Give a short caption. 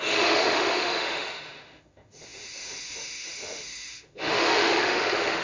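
A Folat latex balloon being blown up by mouth.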